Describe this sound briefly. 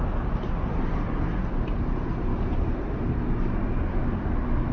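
Traffic on a city street.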